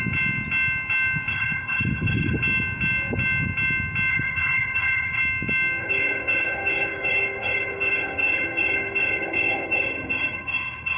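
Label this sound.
crossing bell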